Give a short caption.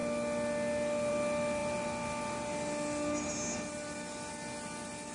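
MultiCam 3000 Series CNC router running a job: its 10 HP spindle gives a steady whine over a hiss, with the gantry traversing the sheet.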